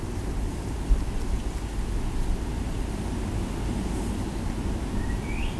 Wedmore, UK - A pair of wrens feed their young
Right in the corner of our terrace a pair of wrens have built a nest in the eaves of our porch. We can sit in the kitchen and watch their busy feeding schedule. I strung a pair of Roland binaural mics CS10-EM to an Olympus LS11. Each mic was about 3" either side of the nest and I left the rig there for a couple of hours. This is a short extract. No editing apart from extraction, fade in/out